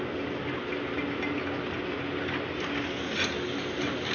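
A steady engine drone with a hiss of noise under it, and a few faint clicks from about three seconds in.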